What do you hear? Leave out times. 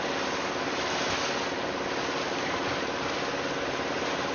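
Wind buffeting the microphone and water rushing along a sailboat's hull under sail.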